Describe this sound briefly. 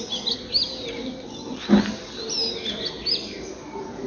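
Small birds chirping and twittering, many short calls overlapping, faint.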